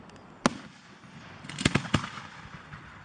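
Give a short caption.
Aerial firework shells bursting in a display.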